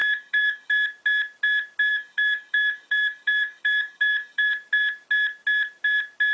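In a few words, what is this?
heart monitor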